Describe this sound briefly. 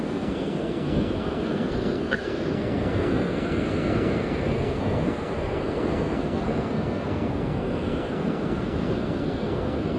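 Sea surf surging and washing over a rock ledge, rising and falling with each wave.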